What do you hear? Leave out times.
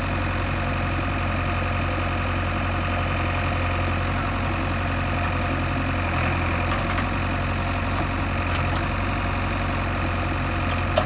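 JCB 3DX backhoe loader's diesel engine running steadily as the backhoe digs.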